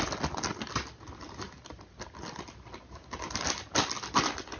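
Clear plastic zip-top bag crinkling as it is handled, with irregular crackles that are louder at the start and again about three and a half to four seconds in.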